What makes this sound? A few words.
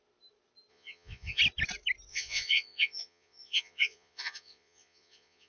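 house finch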